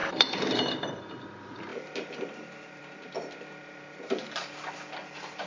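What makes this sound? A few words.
welder and lathe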